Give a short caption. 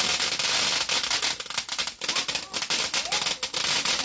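Ground fountain firework burning, its spray of sparks giving off a dense, rapid crackling of tiny pops.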